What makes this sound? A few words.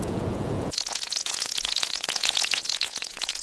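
sizzling oil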